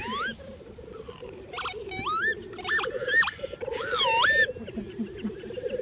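Male black grouse lekking: a continuous bubbling, cooing chorus of rookooing. Over it come a series of higher rising whistled calls in the middle, and a short hissing call near the end.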